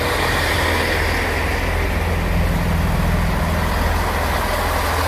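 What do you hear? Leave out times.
Chiltern Class 165 diesel multiple unit running past the platform.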